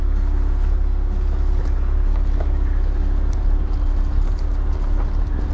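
Jeep Cherokee Trailhawk driving on a rough gravel road, heard from inside the cab: a steady low rumble of tyre and engine noise with a steady hum and scattered small knocks and rattles.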